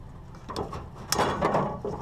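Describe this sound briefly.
Scrap pieces being handled and loaded into a pickup truck bed.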